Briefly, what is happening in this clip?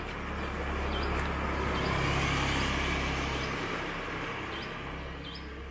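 Small birds chirping in short, repeated high calls.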